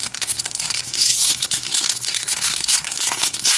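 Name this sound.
booster pack wrapper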